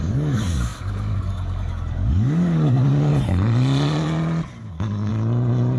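Ford Fiesta rally car's engine revving hard on a dirt stage as it slides past, pitch climbing and falling several times with throttle and gear changes. The sound drops away briefly about four seconds in, then comes back steady.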